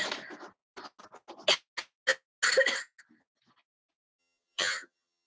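A person coughing: a long rough cough at the start, then a run of short coughs, and one more about four and a half seconds in.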